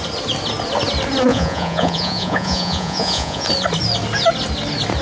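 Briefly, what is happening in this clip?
Chickens clucking.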